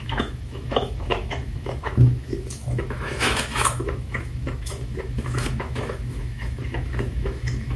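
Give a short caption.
A person chewing and biting food up close.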